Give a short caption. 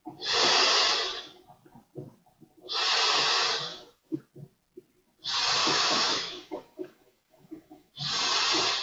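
Inflatable raft being blown up by mouth.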